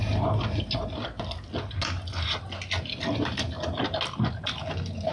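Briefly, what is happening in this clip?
A person chewing and biting into a large piece of roasted meat close to the microphone, with irregular wet mouth clicks and crackles throughout.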